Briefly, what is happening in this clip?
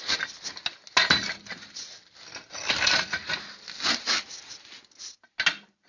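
Steel channel pieces clinking and scraping against each other as they are handled: a few sharp clinks.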